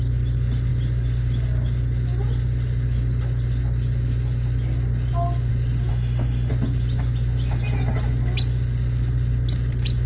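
Hatching chick peeping: a few short, high-pitched peeps in the last few seconds, over a steady low hum.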